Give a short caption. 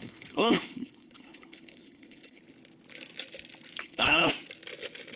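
A man's brief wordless vocal sounds.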